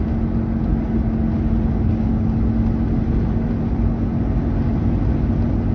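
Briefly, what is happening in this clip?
Steady rumble of a car driving at cruising speed, heard from inside the cabin: tyre and engine noise with a constant low hum.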